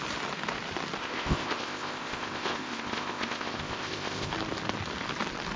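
Steady rain falling, with a dense ticking of single drops striking close by.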